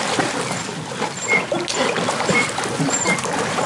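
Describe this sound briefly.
Pool water splashing and trickling as an Irish Setter puppy paddles and swims, with a few short high chirps.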